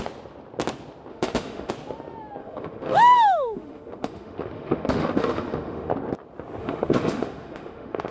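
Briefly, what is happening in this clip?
Fireworks going off: a quick, uneven run of bangs and crackles from rockets bursting overhead.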